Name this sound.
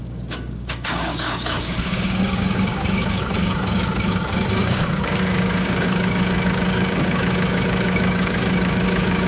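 tractor engine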